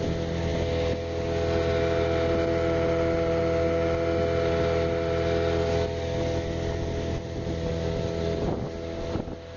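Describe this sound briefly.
Small metal river boat's motor running steadily under way, a constant drone with a low hum beneath it, with wind buffeting the microphone.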